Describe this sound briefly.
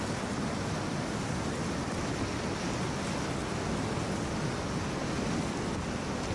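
Loud, steady rush of whitewater rapids heard from a kayak in the current.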